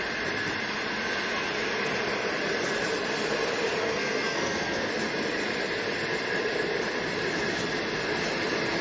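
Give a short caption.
Green China Railway passenger coaches rolling past close by, a steady noise of wheels running on the rails.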